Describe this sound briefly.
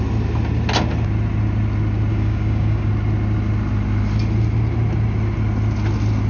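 Diesel engines running steadily: a tractor and a JCB 3DX backhoe loader idling and working.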